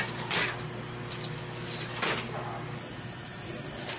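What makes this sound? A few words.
robot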